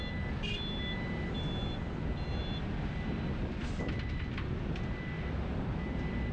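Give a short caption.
Heavy diesel engines of excavators and dump trucks running steadily, with two reversing alarms beeping.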